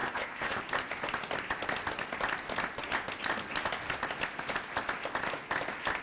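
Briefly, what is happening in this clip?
Audience applauding.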